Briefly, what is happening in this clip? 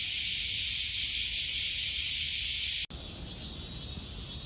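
Large brown cicadas (aburazemi) calling in chorus: a loud, steady, sizzling buzz with no pulse.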